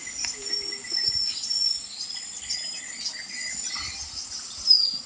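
Steady, high-pitched drone of insects such as crickets or cicadas, with short high chirps scattered through it.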